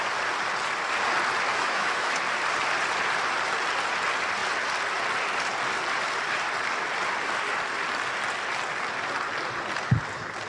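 Large audience applauding in a big hall, a dense steady clatter of many hands that dies away near the end. A single dull knock sounds about nine and a half seconds in.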